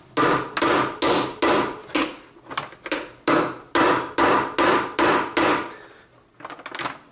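Hammer blows on a steel tube driver held over a gearbox shaft, tapping a part down onto the shaft: about a dozen sharp metallic strikes at roughly two a second, each ringing briefly, then a pause and two more blows near the end.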